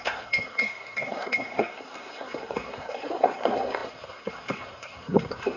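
Improvised water-and-vessel percussion: many small clinks and taps on glass bottles and other containers, some ringing briefly, with water sloshing; a flurry of louder knocks and splashes in the last few seconds.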